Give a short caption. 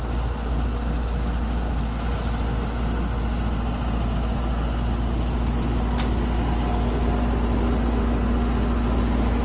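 Engine running steadily: a constant low rumble with a steady hum over it, with no change for the whole stretch.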